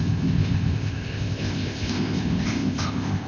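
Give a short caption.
Historic train, an FS E.636 electric locomotive hauling grey 45000-series passenger carriages, rolling past close by along a station platform: a steady, loud rumble of wheels on rails.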